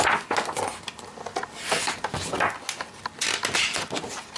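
Pages of a large art book being turned and handled: several papery swishes with small taps and rustles as the pages slide and fall.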